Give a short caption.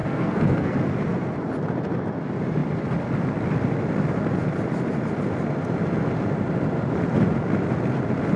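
Suzuki Burgman 650 maxi-scooter under way: a steady rush of wind and road noise mixed with the running engine.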